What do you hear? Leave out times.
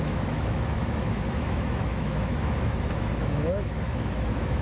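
Loud, steady machine drone with a low rumble and a faint hum, unchanging throughout.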